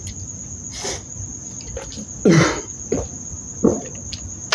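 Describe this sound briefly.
Sharp cracks of shots at a row of cans and bottles, spaced out and irregular.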